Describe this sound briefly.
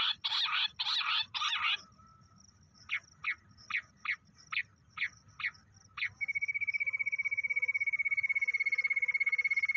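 Bush quail calls.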